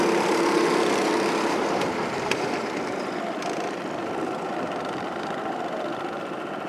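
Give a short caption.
Honda Pro-kart engines running out on the circuit, the sound slowly fading as the karts move away.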